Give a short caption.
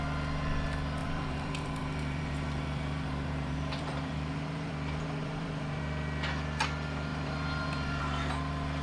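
Kubota BX23S compact tractor's three-cylinder diesel running steadily under load as its loader grapple pushes into a brush pile.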